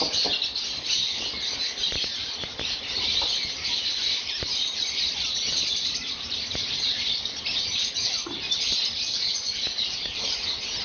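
Many small caged parrots, lutino peach-faced lovebirds among them, chattering and squawking together in a dense, continuous din, with a few faint clicks.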